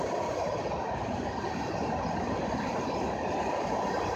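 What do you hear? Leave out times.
Freight train cars passing close by: steady, loud rolling noise of steel wheels on the rails from a string of hopper cars.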